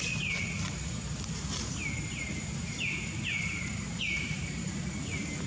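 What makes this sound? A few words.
animal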